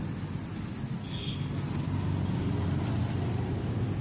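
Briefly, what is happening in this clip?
Steady rumble of road traffic mixed with bread pakodas sizzling in a kadhai of hot oil, with a few faint clicks of the ladle.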